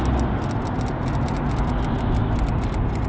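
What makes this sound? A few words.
traffic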